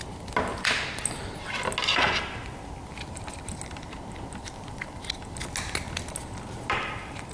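Handling noise of a rubber strap and boot being worked onto a Suunto Vyper dive computer's plastic case: sharp clicks about half a second in, a rubbing scrape around two seconds in, then light ticks and another click near the end.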